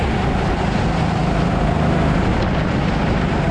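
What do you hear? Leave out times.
Racing kart engine running hard under acceleration, a steady mechanical drone with rushing wind noise.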